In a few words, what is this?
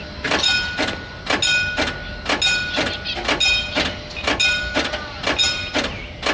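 crossing bell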